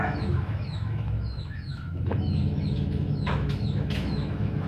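Chickens: a rooster's crow tails off in the first half-second, then short, high, falling chirps repeat about three times a second over a steady low hum, with a few sharp knocks around the middle.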